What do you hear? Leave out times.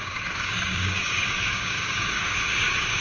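Onboard sound of a racing go-kart's engine running hard, heard from the driver's seat, growing louder and quieter by turns as the throttle is worked through the corners.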